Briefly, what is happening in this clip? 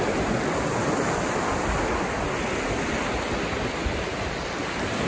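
Small ocean waves breaking and washing up a sandy beach.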